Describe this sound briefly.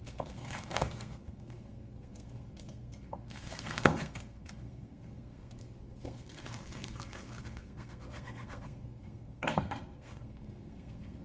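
Kitchen handling sounds.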